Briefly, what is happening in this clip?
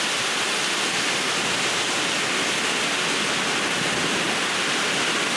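Ocean surf breaking on a beach.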